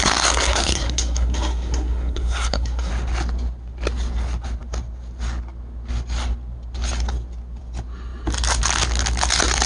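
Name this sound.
card pack wrapper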